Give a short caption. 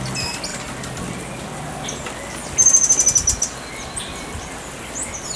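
Songbirds calling.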